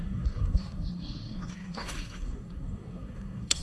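Small birds chirping briefly over a quiet creek, then a single sharp splash near the end as a small hooked largemouth bass jumps clear of the water.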